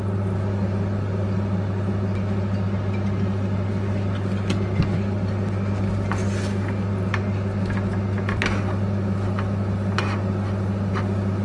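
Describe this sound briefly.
Shredded vegetables stir-fried in a nonstick frying pan on a gas stove.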